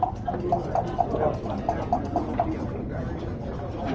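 Backgammon checkers clicking against the board and each other as a move is played: a quick run of about ten sharp clicks, roughly four a second, that stops a little past halfway.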